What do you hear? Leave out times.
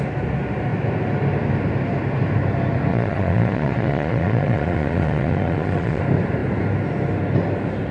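Steady outdoor background noise: a low hum under a broad rush of air and distant sound.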